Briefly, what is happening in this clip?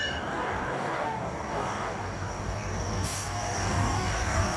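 Norfolk Southern freight train passing close by. Its diesel locomotives, an EMD SD70M-2 leading a GE D9-44CW, drone past first.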